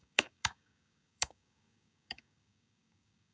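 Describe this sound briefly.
Computer keyboard keys being tapped in slow, irregular keystrokes while code is typed, about ten separate clicks with pauses between them.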